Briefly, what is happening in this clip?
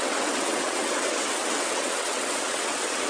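Low waves breaking on a sandy beach.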